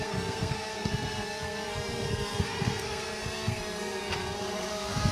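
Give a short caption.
Small quadcopter drone hovering close by, its propellers giving a steady multi-pitched whine that wavers slightly as the motors hold position, with irregular low buffeting on the microphone.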